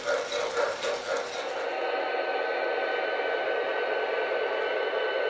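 Model train cars rolling past on three-rail O-gauge track, a rhythmic wheel clatter of about two and a half beats a second as the caboose goes by. About two seconds in it gives way abruptly to a steady hum with a thin high tone.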